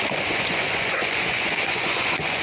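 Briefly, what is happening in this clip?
Several dogs eating from a plastic plate: irregular wet smacks, licks and clicks of chewing and lapping, over a steady high-pitched hiss.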